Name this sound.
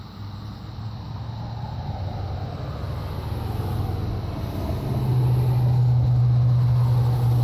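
engine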